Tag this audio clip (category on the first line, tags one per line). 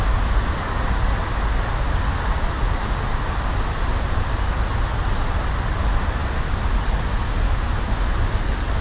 Soundscapes > Nature
natural-soundscape
raspberry-pi
phenological-recording
field-recording
meadow
soundscape
alice-holt-forest
nature